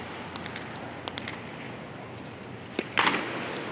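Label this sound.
baseball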